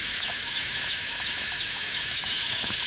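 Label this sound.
insects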